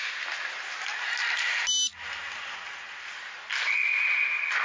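Ice rink noise with stick and skate clicks, a short loud bang about two seconds in, then near the end a referee's whistle blowing one steady note for about a second, stopping play after a player goes down.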